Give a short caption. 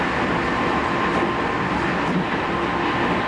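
Loud running noise inside a Tokyu 5000 series motor car, DeHa 5611, a car with an IGBT inverter: a rumble of wheels on rail under steady whining tones from the inverter and traction motors.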